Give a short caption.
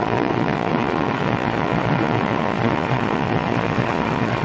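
Steady drone inside a Peterbilt semi-truck's cab at highway speed: the diesel engine's low hum under the hiss of tyres on a wet road.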